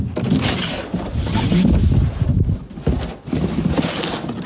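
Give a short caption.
Cardboard box and packaging being handled during unboxing: irregular rustling, scraping and thuds as cardboard flaps are opened and a plastic-wrapped foam insert and a small cardboard box are pulled out and set down, with some crinkling of plastic.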